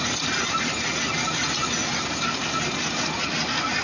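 Bitumen hot-mix plant machinery running, a steady mechanical drone with no breaks or changes.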